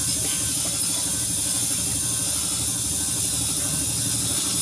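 Small electric motor of a homemade bench grinder running steadily, its abrasive wheel grinding down a small rubber bushing held against it: a constant hiss over a low hum.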